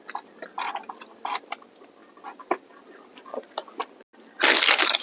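Close-up chewing of a flaky pastry patty: soft, scattered crunches and mouth sounds. About four and a half seconds in comes a sudden loud crackle of a paper bag as the patty in it is handled.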